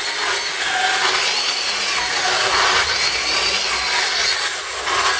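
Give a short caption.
A power-driven rotary wire brush scrubbing rust off the pitted steel of a mortar part held in a vise.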